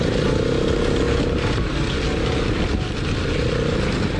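Off-road go-kart engine running steadily under throttle while driving over a dirt trail, heard from the seat with a rumble of wind and terrain noise.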